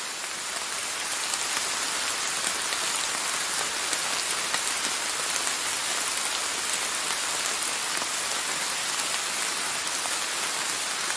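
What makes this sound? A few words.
rain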